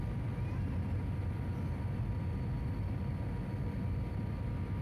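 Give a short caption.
Steady cabin noise inside an Airbus A319 in flight: a deep, even rumble of engines and airflow, with faint steady whines above it.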